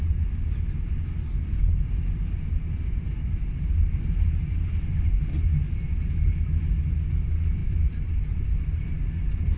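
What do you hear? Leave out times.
Steady low rumble of wheels on rail heard inside a Class 390 Pendolino electric train running at speed.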